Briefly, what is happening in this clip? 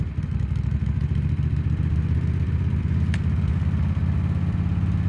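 Wood-Mizer LT15 portable band sawmill: its engine idles.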